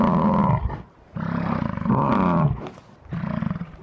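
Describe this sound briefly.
Bison bellowing.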